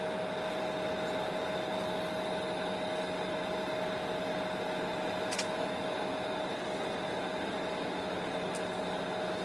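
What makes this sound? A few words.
airliner cabin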